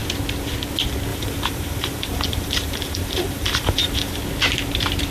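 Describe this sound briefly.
Puppies play-biting and mouthing each other: scattered small clicks, nibbling and rustling against soft bedding.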